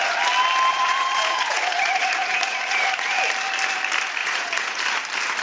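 Crowd applauding, a dense steady clapping, with a few drawn-out cheering calls from voices over it until about four and a half seconds in.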